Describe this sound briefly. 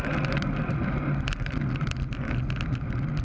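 Steady rush of wind on the microphone of a camera mounted on a road bicycle riding fast, mixed with road noise.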